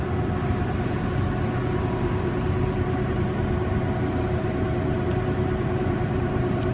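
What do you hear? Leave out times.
Steady running noise inside a city bus.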